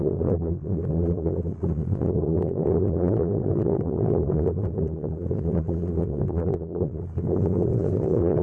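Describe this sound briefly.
Wind buffeting the microphone: a steady, loud rumble with no distinct events.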